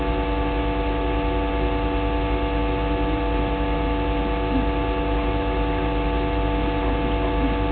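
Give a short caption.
Steady electrical hum, several unchanging tones at once, with a few faint ticks here and there.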